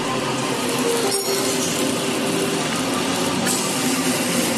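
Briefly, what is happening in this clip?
Oats chilla batter sizzling steadily in a non-stick frying pan.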